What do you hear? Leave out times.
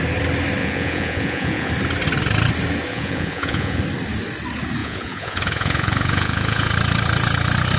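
Diesel tractor engine running steadily under load while it drags a rotary tiller through a flooded paddy field.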